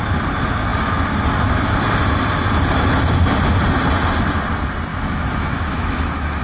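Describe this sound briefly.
Motorcycle under way.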